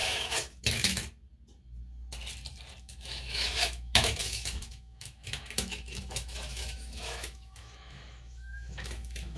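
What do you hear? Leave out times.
Fingerboard wheels rolling and scraping around a porcelain sink basin, broken by many sharp clacks as the little board lands and knocks against the ceramic.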